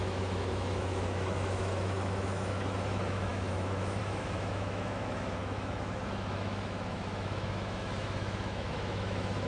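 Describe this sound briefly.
Heavy diesel machinery running steadily under load: a Volvo L110H wheel loader driving an Øveraasen UPV450 rotary snow blower with its own roughly 450 hp engine, a loud, even drone with a strong low hum.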